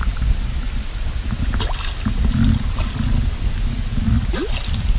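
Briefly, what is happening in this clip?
Water and wind noise at the bow of an ocean rowing boat. A low, steady rumble runs throughout, with scattered small splashes and knocks.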